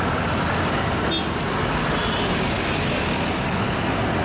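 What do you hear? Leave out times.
Darjeeling Himalayan Railway steam locomotive hissing steam and running slowly, mixed with road traffic passing close by: a steady rumble and hiss throughout.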